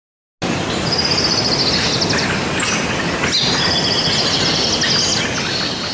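Outdoor ambience: a songbird singing rapid trilled phrases over a steady background noise. It starts suddenly about half a second in and begins to fade near the end, with one sharp click a little past the middle as the loudest moment.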